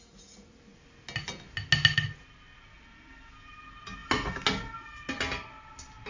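Kitchen clatter: a plastic slotted spoon knocking against a stainless steel pot and a ceramic plate. It comes in two clusters of short ringing clinks, one about one and a half seconds in and another about four and a half seconds in.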